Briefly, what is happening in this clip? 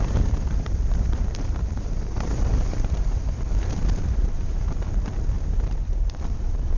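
Motorcycle riding on a gravel road, heard as heavy, steady wind rumble on the microphone over the noise of the bike.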